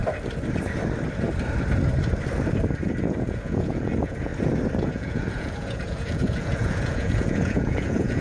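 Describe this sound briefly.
Steady low rumble of a moving vehicle with wind buffeting the microphone.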